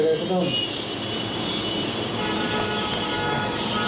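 A small electric motor running steadily: an even whir with faint, thin high tones held at one pitch. A few spoken words come just before it.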